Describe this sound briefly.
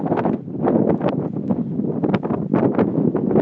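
Wind buffeting the microphone in uneven gusts, with scattered crackles.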